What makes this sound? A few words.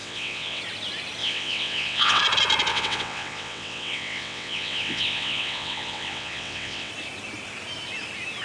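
turkey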